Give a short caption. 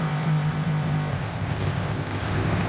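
Acura four-cylinder VTEC engine heard from inside the cabin of a manual car, its note sagging and jumping back up several times as the driver works the gears.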